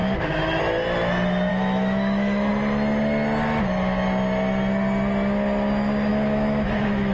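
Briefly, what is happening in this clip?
Porsche 911 GT3 R race car's naturally aspirated flat-six, heard from inside the cockpit under hard driving. The engine note climbs steadily and drops sharply again and again, about half a dozen times, as the car changes gear and lifts off.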